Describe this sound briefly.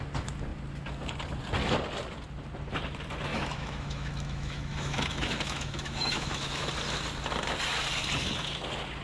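A steady engine drone runs under wind on the microphone. Over it come scattered crunches and clatters of burned debris and corrugated tin sheets being walked over and moved.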